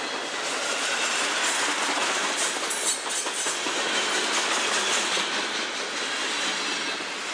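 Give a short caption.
Freight train cars rolling past close by: a steady, loud rumble and clatter of steel wheels on the rails.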